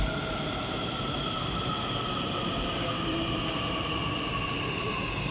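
Navi Mumbai Metro electric train pulling into the platform and slowing, its traction motors whining in several tones that slowly fall in pitch, over a steady rumble of wheels on rail.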